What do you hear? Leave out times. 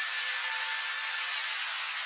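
Nature-ambience sample of a river, flowing water played back with its gain turned up: a steady rushing hiss with no low end.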